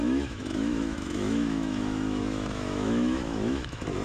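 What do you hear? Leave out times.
KTM 300 TBI single-cylinder two-stroke enduro engine revving up and down under load on a steep dirt climb, its pitch rising and falling with the throttle.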